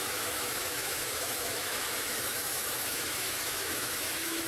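Chencan CNC router's spindle running at speed over an MDF door panel: a constant hiss with a steady high whine above it.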